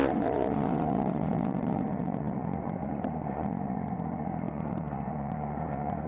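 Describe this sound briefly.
Honda CRF250R dirt bike's single-cylinder four-stroke engine heard from the rider's helmet, its pitch rising and falling with the throttle as it rides.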